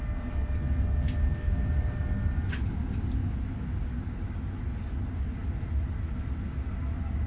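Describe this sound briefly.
GEC-Alsthom TFS tram running on its rails, heard from the driver's cab: a steady low rumble with a faint steady whine above it, and a few short knocks from the wheels along the way.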